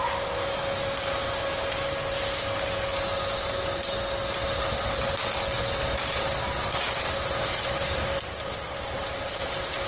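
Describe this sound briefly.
Irregular sharp clicks and knocks over a steady hum.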